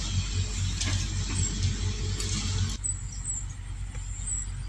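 Pondside outdoor sound: a steady hiss and a low throbbing rumble that cut off abruptly about three seconds in, with short high chirps recurring about once a second.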